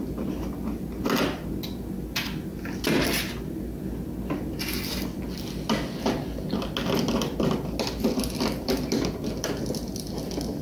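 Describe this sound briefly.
Hands handling and twisting electrical wires into a twist-on wire connector at a switch box: small clicks, rustles and taps of wire and plastic.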